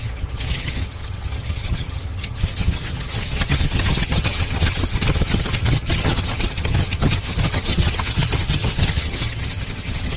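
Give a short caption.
Hands in clear plastic gloves rubbing and crinkling close to a microphone: a continuous dense crackle of many small clicks and rustles, swelling and easing.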